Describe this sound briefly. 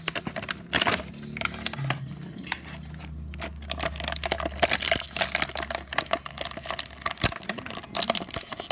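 Plastic blister packaging and cardboard box crinkling and crackling while an action figure is unpacked by hand, with many irregular clicks and rustles.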